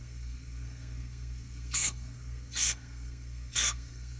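Aerosol can of brake cleaner sprayed through its straw into the hub's bolt holes, in three short hissing bursts about a second apart, starting about two seconds in.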